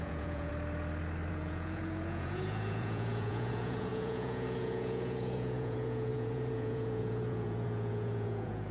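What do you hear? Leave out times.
Farm tractor engine running under load as it drags a heavy wooden beam to level chicken litter.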